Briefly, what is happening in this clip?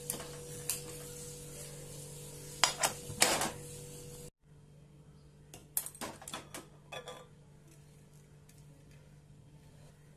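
A pressure cooker's metal lid and pot being handled and closed, with clusters of metallic clinks and knocks.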